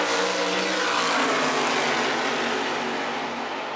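Two big-block V8 drag cars at full throttle just after the launch, running away down the strip; the engine noise fades over the last second or so as they pull into the distance.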